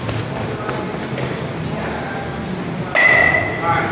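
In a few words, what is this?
impact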